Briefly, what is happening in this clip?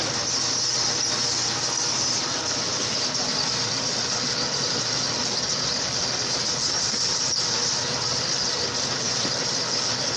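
Motor-driven clay mixing machine running steadily as soil is fed through it.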